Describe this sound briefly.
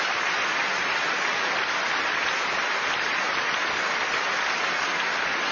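The last piano notes die away.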